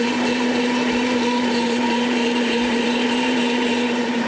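Sencor countertop blender running on its cream-soup program, puréeing hot radish-leaf soup: a steady, even motor whine over a rushing churn.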